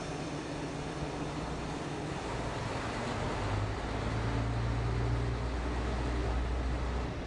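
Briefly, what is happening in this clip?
KiHa 125 series single-car diesel railcar pulling away from a station platform. Its diesel engine revs up in steps as it accelerates, and its wheels click over rail joints as it passes and moves off.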